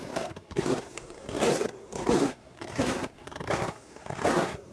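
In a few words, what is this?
footsteps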